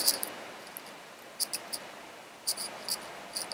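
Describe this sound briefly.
Dry-erase marker squeaking faintly on a whiteboard in a series of short, high strokes as figures are written.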